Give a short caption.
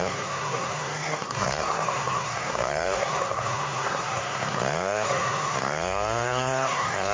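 Stihl 070 two-stroke chainsaw cutting through a felled log at high revs, its engine pitch repeatedly sagging as the chain bites into the wood and climbing again as it frees.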